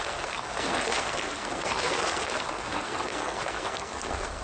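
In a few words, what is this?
boat hull water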